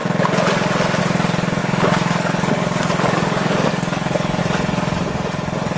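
A small engine running steadily at an even speed, with a fast, regular firing pulse.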